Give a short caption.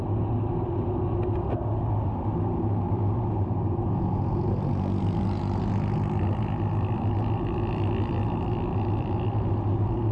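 Steady wind rush buffeting the handlebar camera's microphone as a road bike rides along a highway, with motor traffic going by in the next lanes.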